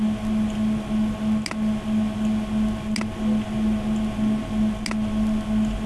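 Computer mouse clicking, five sharp clicks spaced about one to two seconds apart, over a steady low hum.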